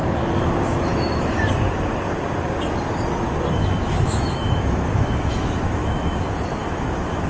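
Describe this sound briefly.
Steady outdoor ambient noise: a low, unevenly pulsing rumble under a hiss, with no single clear source.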